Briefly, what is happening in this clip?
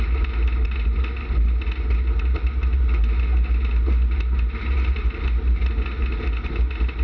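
Wheelbob, a wheeled summer bobsleigh, running fast down a concrete bobsleigh track: a loud, steady rumble of its wheels on the concrete, with heavy wind buffeting on the microphone at speed.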